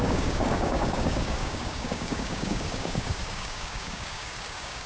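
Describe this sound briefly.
Rain falling steadily with rolling thunder.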